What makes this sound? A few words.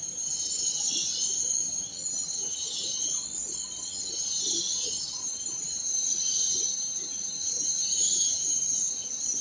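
spray gun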